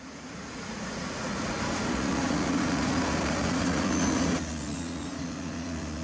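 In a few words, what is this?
dump truck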